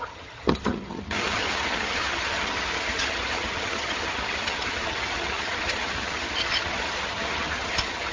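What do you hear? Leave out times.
Steady, noisy machine roar with a hiss on top, from a motorized rig driving PVC pipe down into the ground.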